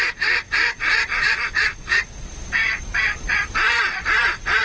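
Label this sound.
duck call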